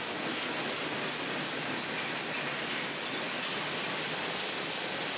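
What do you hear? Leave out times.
Freight train cars (boxcars, covered hoppers and tank cars) rolling slowly past with a steady rumble of steel wheels on rail.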